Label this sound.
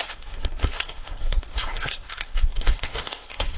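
tablet screen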